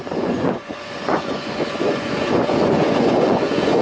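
A motor running, with a steady whine that sets in about half a second in, under uneven rushing noise.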